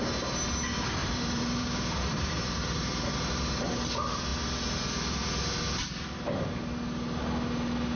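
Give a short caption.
Plastic injection moulding machine running on the factory floor.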